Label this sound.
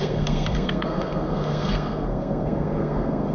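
footsteps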